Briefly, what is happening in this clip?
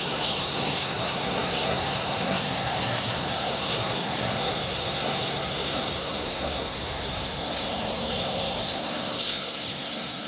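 Homemade CNC milling machine's spindle running steadily with a small end mill cutting a metal workpiece under flood coolant, with several steady tones and a high whine over the mechanical noise.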